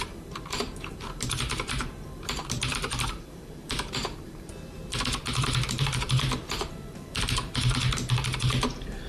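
Typing on a computer keyboard: about five quick bursts of keystrokes with short pauses between.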